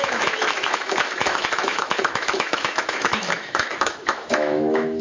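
Audience clapping, thinning out toward the end, then an electric guitar chord rings out about four and a half seconds in.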